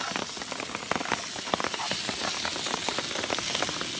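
Steak and vegetables sizzling and crackling in a hot frying pan as they are stirred, a steady hiss with many small pops, the hiss growing denser about two and a half seconds in.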